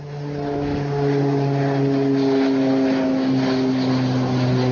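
Beechcraft Texan T1 turboprop trainer flying past, its propeller giving a steady hum of several tones that drift slightly lower in pitch. It fades in over about the first second.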